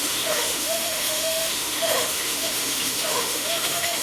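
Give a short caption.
Prawns in chili paste sizzling in a steel wok over a gas flame: a steady hiss with fine crackles.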